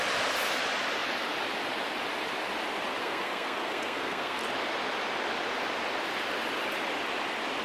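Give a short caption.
Steady rush of falling water from a mountain waterfall.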